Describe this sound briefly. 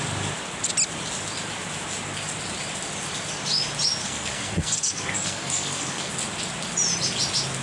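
Caged little spiderhunter (sogok ontong) giving short, high, scattered chirps and chattering calls as it starts to sing, over a steady low background hum.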